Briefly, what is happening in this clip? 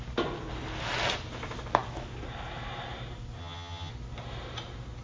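Scattered metallic clinks, knocks and scrapes of a wrench and hand tools against metal, irregularly spaced, as the starter is being unbolted. A low steady hum runs underneath.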